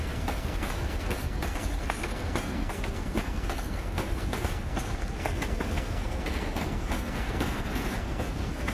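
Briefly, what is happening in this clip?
A diesel freight train passing close by: several diesel locomotives run with a deep, steady rumble while the wheels of the hopper cars click continuously over the rail joints.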